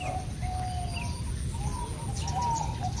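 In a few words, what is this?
zebra dove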